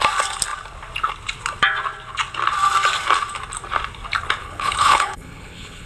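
Small metal spoon scraping and clinking against a stainless-steel bowl as it scoops loose sesame seeds, the bowl giving short metallic rings after the sharper clicks. The clatter stops suddenly about five seconds in.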